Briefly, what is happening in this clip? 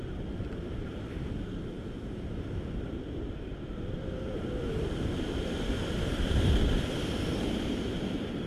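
Airflow buffeting the microphone of a handheld action camera during a tandem paraglider flight.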